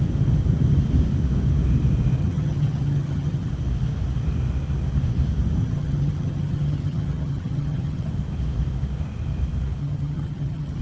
Sound effects > Natural elements and explosions
THUN-Samsung Galaxy Smartphone, CU Thunder, Big, Rumble Nicholas Judy TDC
Big thunder rumbles.
Phone-recording, rumble